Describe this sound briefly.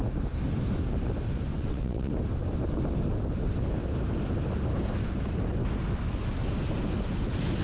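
Strong wind buffeting the microphone over the steady wash of ocean surf on the shore.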